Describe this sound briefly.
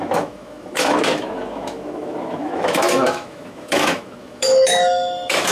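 Stern Memory Lane pinball machine in play: a run of sharp clacks from the ball and the solenoid-driven playfield parts.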